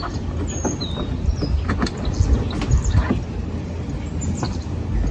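Scattered clicks and light knocks of a sail canoe's rigging, lines and blocks, as the sail is lowered, over a low rumble. A bird chirps briefly about a second in.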